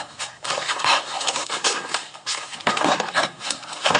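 Paperboard packaging insert rustling and scraping as a black plastic mounting plate is worked out of it, with irregular small clicks and knocks of plastic against card.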